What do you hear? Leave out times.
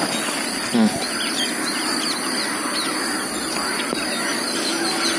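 Steady high insect drone in the background, with scattered clicks and rustles from a plastic bag and grass being handled.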